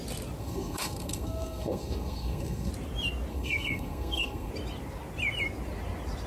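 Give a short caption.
BB gun shots.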